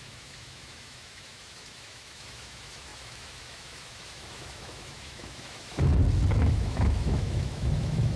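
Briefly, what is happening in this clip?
Thunderstorm sounds in a dark ambient track: a steady rain hiss.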